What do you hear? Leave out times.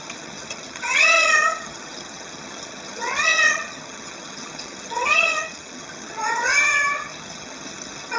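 Black-and-white tuxedo cat meowing.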